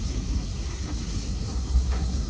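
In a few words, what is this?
fork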